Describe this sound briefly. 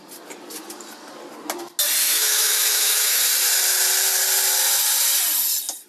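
Scattered clicks and knocks of clamping and handling.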